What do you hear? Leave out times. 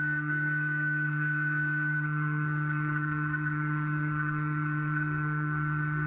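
Electric motor and propeller of a Skywalker foam FPV plane running steadily in flight, heard from its onboard camera: a steady drone with a high whine above it, holding an almost even pitch, over a low rush of wind.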